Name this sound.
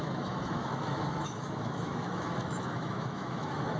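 street traffic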